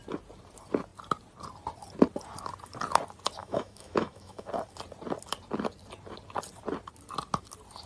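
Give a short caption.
Wet chalk being bitten and chewed close to the microphone: a rapid, irregular series of sharp crunches.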